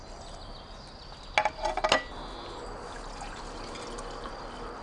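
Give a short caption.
Wine poured from a terracotta clay jug into a drinking glass.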